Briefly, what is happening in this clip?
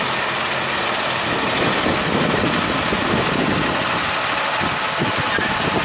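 Vehicle running along a road.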